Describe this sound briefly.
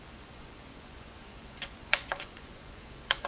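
Plastic navigation buttons on a Jumper T8SG V2 Plus radio transmitter clicking under the thumbs as its menus are paged through. The clicks come irregularly, some in quick pairs, with short pauses between runs.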